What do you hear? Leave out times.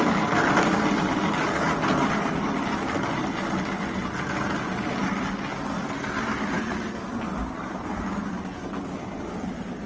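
Skateboard wheels rolling over a rough tarmac path, a steady rolling noise that gradually fades as the board moves away.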